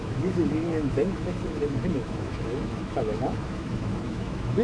Berlin, Gardens of the World, Japanese Garden - stones
tourguide explains why the stones in a Japanese garden are placed in a particular way and what certain grooves on the stones represent.